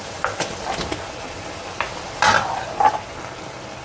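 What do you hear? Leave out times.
Spatula stirring and turning squid in a metal wok of simmering sauce: irregular scrapes and knocks against the pan over a faint sizzle.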